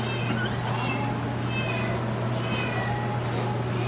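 Cats meowing: a string of short, high meows, several in quick succession, over a steady low hum.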